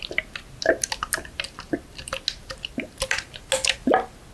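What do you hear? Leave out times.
Liquid sloshing inside a capped, partly filled clear plastic bottle as it is tilted back and forth close to the microphone.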